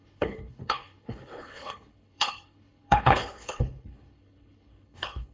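Diced cucumber scraped off a wooden cutting board with a knife and tipped into a glass bowl: a string of scrapes, knocks and clinks, the loudest cluster about halfway through. Near the end, three knife strokes knock on the board as more cucumber is cut.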